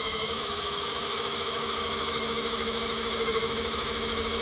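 Cordless drill running steadily under load as it bores an angled, freehand pocket hole into a 2x2 wooden stud.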